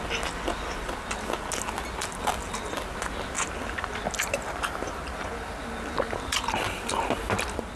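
Close-miked chewing of fried chicken and rice: irregular wet mouth clicks and smacks, with a cluster of louder clicks about two-thirds of the way through.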